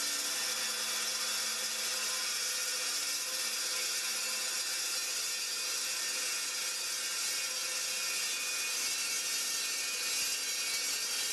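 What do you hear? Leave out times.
A few clicks and knocks of handling.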